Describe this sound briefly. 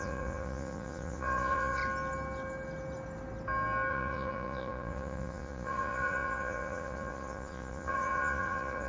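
A church bell tolling slowly.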